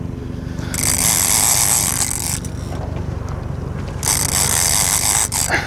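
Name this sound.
boat engine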